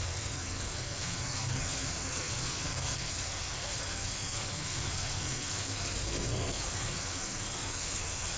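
Thick chickpea-flour sev deep-frying in hot oil over a medium gas flame, a steady sizzling hiss. There are a couple of light clicks, about two and a half seconds in and near the end, as a metal slotted spoon turns the coil in the kadai.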